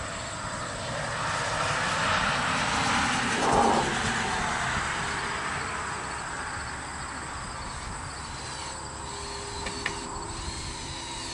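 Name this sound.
engine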